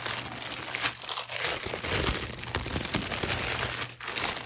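Small plastic bags of diamond painting drills crinkling as they are handled and sorted through by hand.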